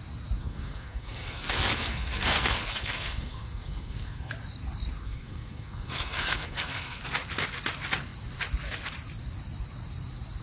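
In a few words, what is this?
insect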